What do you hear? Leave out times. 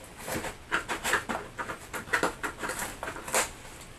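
A taped cardboard parcel being opened by hand: irregular scratching and scraping of scissors and fingers on packing tape and cardboard, with a few sharper clicks and knocks.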